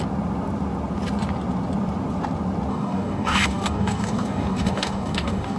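A leather zip-around wallet being handled: small clicks and light clinks of its metal zipper and hardware, with a short louder rustle about three and a half seconds in. A steady low hum runs underneath.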